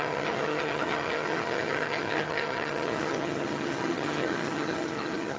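Ropa Euro-Maus sugar beet cleaner-loader running, with steady hiss and hum from the machine and beets knocking and clattering along its conveyors; the sound starts to fade near the end.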